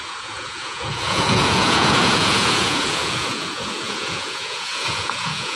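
Ocean surf breaking and washing up onto a sandy beach. The wash swells up sharply about a second in, then slowly eases off.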